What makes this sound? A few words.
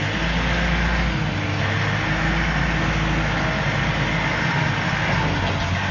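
tractor engine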